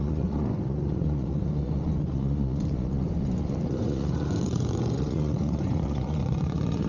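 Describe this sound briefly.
Harley-Davidson V-twin motorcycle engine running steadily under way, with a low rumble throughout.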